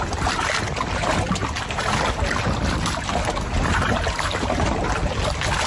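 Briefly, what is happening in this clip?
Lake water lapping and splashing against a floating dock, with scattered drips and splashes as a wet find is pulled up out of the water on a magnet rope.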